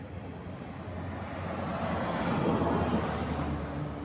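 A car drives past on the road. Its tyre and engine noise swells to a peak about two and a half seconds in, then fades away.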